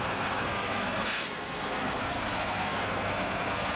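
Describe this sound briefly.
Steady loud rushing noise.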